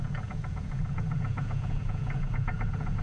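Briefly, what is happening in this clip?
Wind buffeting the microphone with a steady low rumble, while a polyester flag flaps on its pole with a light, fluttering rustle.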